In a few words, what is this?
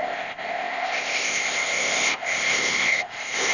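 wood lathe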